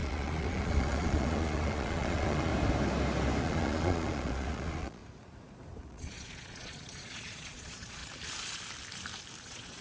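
Wind buffeting the microphone over surf noise, with a low rumble, for about five seconds. It cuts off suddenly, and about a second later fish fillets start sizzling in a pan over campfire coals, a steady hiss that rises a little near the end.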